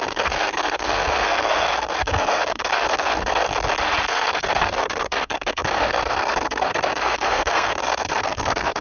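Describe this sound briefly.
Wind and road noise rushing over an action camera's microphone on a moving vehicle: a steady hiss with low rumble, broken by frequent crackles and pops.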